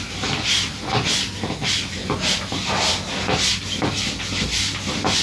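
Fabric rustling and rubbing in repeated short strokes, about one or two a second, as a nylon abaya is handled and smoothed.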